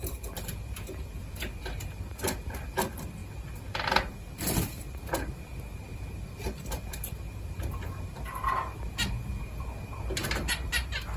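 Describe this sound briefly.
Young Gouldian finches bathing in a clip-on plastic bird bath: faint, scattered small splashes and wing flutters in shallow water, with a few soft bird chirps.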